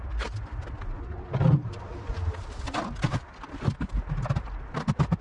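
Work boots stepping on a concrete path, with knocks and clatter from plastic garden pots being picked up and carried. One louder thump comes about one and a half seconds in, and a quick run of knocks near the end.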